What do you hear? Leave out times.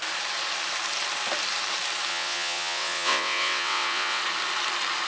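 Masala paste sizzling in a metal kadai.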